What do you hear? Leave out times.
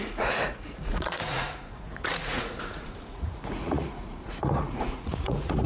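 Schmidt-Rubin 96/11 rifle being handled before a shot.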